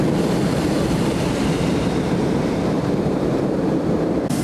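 Hot air balloon's propane burner firing in one long, loud blast.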